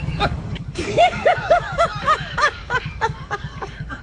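Someone laughing hard in a quick run of about eight 'ha-ha' pulses, starting about a second in.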